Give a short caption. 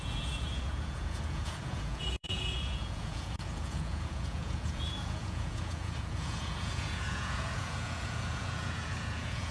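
Steady street traffic rumble with a couple of short vehicle horn toots, over the steady hiss of a gas welding torch.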